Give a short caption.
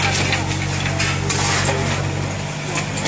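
Shovels scraping and knocking in wet mud and stones, giving scattered sharp knocks, over a steady low engine hum.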